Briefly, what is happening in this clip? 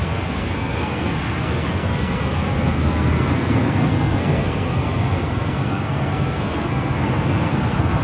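A 2013 Dodge Journey's 2.4-litre four-cylinder engine idling steadily.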